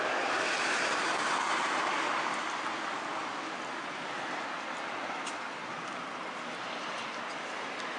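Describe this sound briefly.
Street traffic noise.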